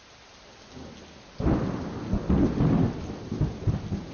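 Steady rain falling, then about a second and a half in a loud clap of thunder breaks out and rumbles on in uneven pulses, slowly dying down.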